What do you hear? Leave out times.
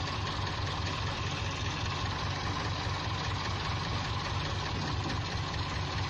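Farm tractor's diesel engine running under load as it tries to pull a loaded truck out of the mud.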